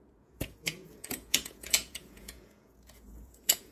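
An irregular run of about ten sharp clicks and taps, quick and uneven, the loudest near the middle and one more about three-quarters of the way through.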